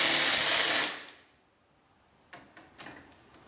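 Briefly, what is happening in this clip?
Cordless impact driver run in bursts, fastening a new steering wheel onto a garden tractor's steering shaft.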